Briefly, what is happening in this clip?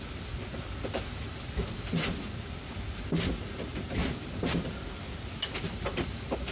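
Irregular knocks and clicks from handling objects.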